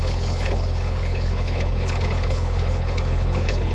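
Narrowboat engine running steadily at low speed while the steel hull crunches and cracks through sheet ice, a continuous crackle of breaking ice over the engine's low hum.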